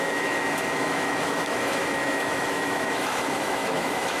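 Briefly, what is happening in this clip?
Ricoh MP C2500 colour copier running a two-copy job: a steady hum with a constant high whine.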